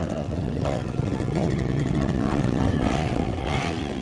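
Vehicle engine revving repeatedly, its pitch rising and falling several times over a continuous low rumble.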